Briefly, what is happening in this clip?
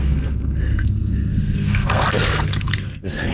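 Water splashing at the shore's edge as a catfish is lowered into the shallows and let go.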